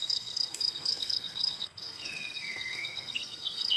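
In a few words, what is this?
cricket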